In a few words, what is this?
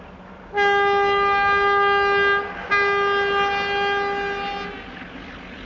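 train horn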